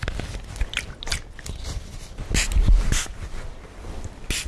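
A plastic trigger spray bottle is spritzed toward the microphone a few times in short hissing bursts. Small clicks and rubbing come from nitrile gloves handling the bottle.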